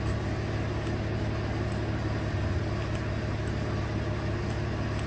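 The Chevrolet Colorado's 3.6-litre V6 idling steadily, a constant low hum with no change in speed.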